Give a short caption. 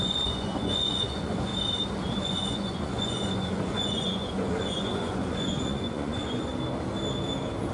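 Freight train of covered hopper cars rolling slowly through a curve.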